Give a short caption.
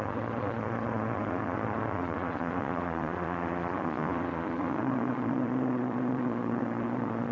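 Steady outdoor rumble and hiss.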